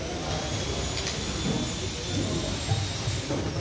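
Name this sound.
electric motor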